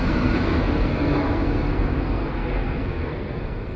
Yuanshan Station, Zhongshan District - Outside MRT
Environmental sounds, Aircraft traveling through, MRT train stop away from the station and, Binaural recordings, Zoom H4n+ Soundman OKM II
Taipei City, Taiwan